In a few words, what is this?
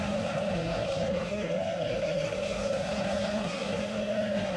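drone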